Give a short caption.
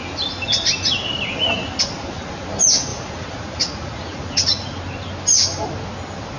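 Blackcaps calling.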